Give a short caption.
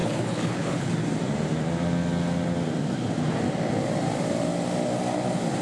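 Several quarter midget race cars with small Deco single-cylinder engines running hard together around a dirt oval, their pitch rising and falling as they pass.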